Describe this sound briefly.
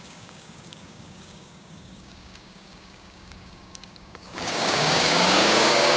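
1973 Buick Apollo doing a burnout on wet pavement.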